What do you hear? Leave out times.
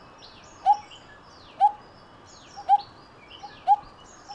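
Coppersmith barbet calling.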